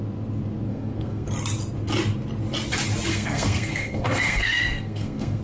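Someone eating crisp papad: a few sharp crunches and clicks, spaced about half a second to a second apart, the loudest about four seconds in, over a steady low hum.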